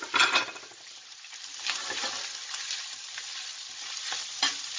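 Shredded beef sizzling in pork lard in a stainless steel frying pan, frying so that it browns. A utensil scrapes and knocks against the pan a few times as the meat is stirred.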